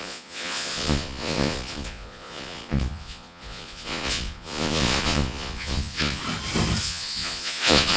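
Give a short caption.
A full sheet of plywood being handled and laid down as a temporary floor in a boat cabin: irregular wooden knocks, bumps and scraping as the sheet is tilted, slid and set in place.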